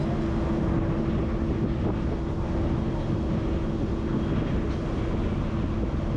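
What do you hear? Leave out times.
Passenger ferry's engines running in a steady drone with an even low hum, over the rush of water and wind.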